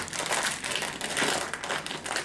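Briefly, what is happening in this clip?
Assembly work on a pine frame: a cordless drill whirring in short bursts, and long stretches of crackling as a plastic bag of small hardware is handled and opened.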